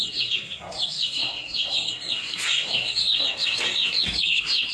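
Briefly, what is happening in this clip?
Young chicks peeping.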